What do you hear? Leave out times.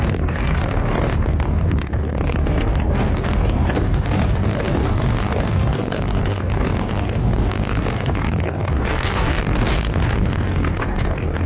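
Wind buffeting the microphone of a helmet-mounted camera as the skier runs downhill, mixed with skis sliding over snow.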